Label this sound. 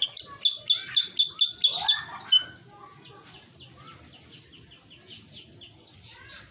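bulbul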